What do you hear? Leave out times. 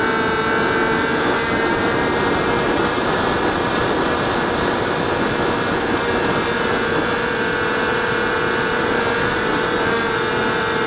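HobbyZone Delta Ray RC plane's electric motor and propeller whining steadily in flight, heard from on board over a rush of air noise.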